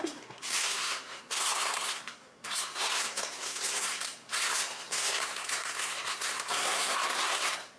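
Aluminium kitchen foil being pulled off the roll, torn and folded, crinkling in a run of rustling bursts with short pauses between.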